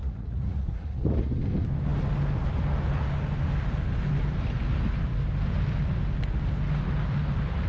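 A motorboat under way: the boat's motor hums steadily beneath heavy wind buffeting the microphone and rushing water, all growing louder about a second in.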